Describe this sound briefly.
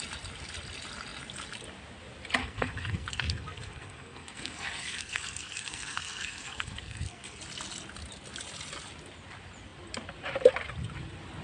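Water poured by hand from a pitcher onto plant leaves and soil, trickling and splashing, in two pours.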